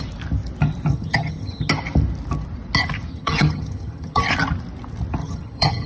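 A spoon mixing seasoned raw chicken drumsticks in a glass bowl: irregular clinks and knocks of the spoon against the glass, and wet sounds of the meat being turned.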